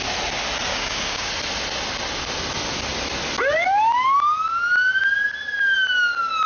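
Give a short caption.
Steady hiss of traffic on a wet road, swelling and easing as vehicles approach.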